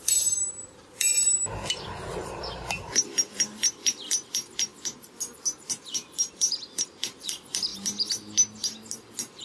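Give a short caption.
Hand hammer blows on red-hot steel against an anvil.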